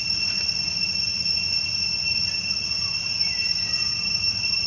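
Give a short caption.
Insects droning steadily in one unbroken high-pitched tone, over a low rumble, with a few faint short chirps now and then.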